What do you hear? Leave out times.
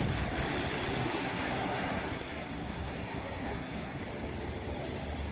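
The twin General Electric CT7 turboprop engines of a CN-235-220 military transport running as it taxis: a steady propeller drone with turbine hiss.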